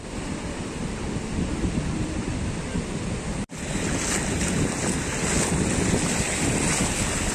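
Ocean surf washing over sand, mixed with wind noise on the microphone. The sound cuts out briefly twice; from about three and a half seconds in it is the louder, hissier wash of shallow waves foaming around bare feet.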